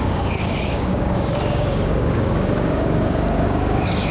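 Rental go-kart engine running under load, heard from on board the kart. Its note sags briefly, climbs again through the middle, and drops back near the end.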